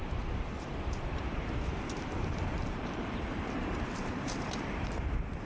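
Boeing 737-400 airliner's CFM56 turbofan engines heard on final approach and touchdown: a steady, deep rumble with a few faint ticks about four to five seconds in.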